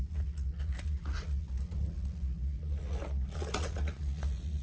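Hands working a trading card into a clear plastic card holder, with short plastic scrapes and clicks and a cluster of sharper clicks about three and a half seconds in. A steady low hum runs underneath.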